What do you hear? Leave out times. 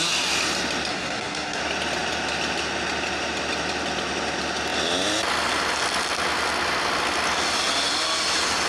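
Terex excavator's diesel engine running steadily as it handles logs.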